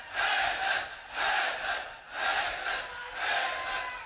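Large crowd of men chanting a religious slogan in unison, in four rhythmic swells about a second apart.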